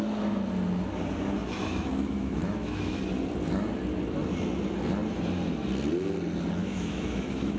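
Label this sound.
car engine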